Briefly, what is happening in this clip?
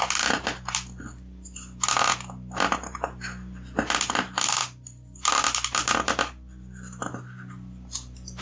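Black felt-tip marker scratching across paper already coated in felt-tip ink, drawn in a series of short strokes with brief pauses between them.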